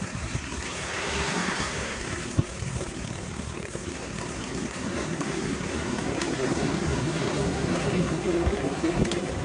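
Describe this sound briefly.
Bicycle rolling along a paved cycle path: steady tyre and wind noise with small rattles and clicks from the bike, and traffic on the road alongside passing in a few swelling whooshes.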